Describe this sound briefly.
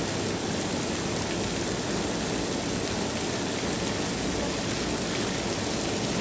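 Jumping-water fountain jets spraying and falling onto a pool and wet ground: a steady, rain-like hiss of splattering water.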